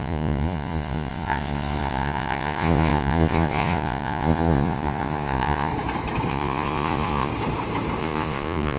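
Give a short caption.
Heavy-machinery diesel engines running under load as a Caterpillar E120B hydraulic excavator digs and a small crawler bulldozer pushes soil, with clanks and knocks from the tracks, bucket and rock.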